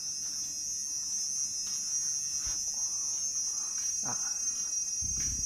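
Steady high-pitched drone of insects buzzing in the trees, holding one pitch throughout. Near the end a brief low rumble rises above it.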